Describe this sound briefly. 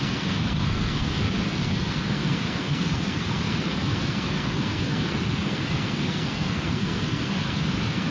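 Small mountain creek rushing steadily over rocks, a constant even wash of water with a low rumble beneath it.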